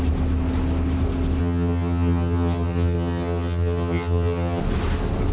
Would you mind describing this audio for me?
Sound effects > Vehicles
I recorded the engine and transmission sounds when riding the Mississauga Transit/MiWay buses. This is a recording of a 2005 New Flyer D40LF transit bus, equipped with a Cummins ISL I6 diesel engine and Voith D864.3E 4-speed automatic transmission. This bus was retired from service in 2023.